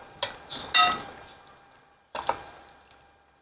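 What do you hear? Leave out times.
Large metal spoon clinking and scraping against a glass mixing bowl while stirring raw chicken pieces in their marinade. The knocks are irregular, about ten of them, and some ring briefly.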